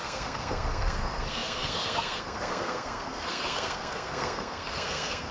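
Steady rush of shallow river water flowing over a rippling riffle.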